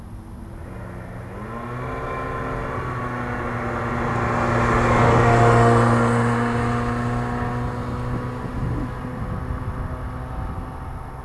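A 1991 Subaru Sambar Dias II supercharged kei van drives past. Its engine note rises about a second in, then holds steady, growing louder with tyre noise as the van comes closer, and is loudest as it passes about six seconds in before fading away.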